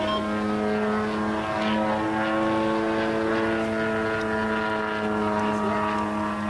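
Radio-controlled model aircraft's engine and propeller droning steadily in flight.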